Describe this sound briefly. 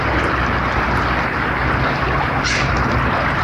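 Shallow river flowing over stones, a steady rush of water.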